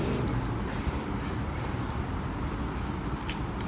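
A person eating instant udon noodles: soft slurping and chewing with a few short wet mouth sounds, over a steady low background noise.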